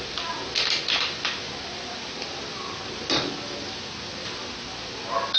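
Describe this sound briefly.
Clinks and knocks of a glass bottle and metal cookware being handled.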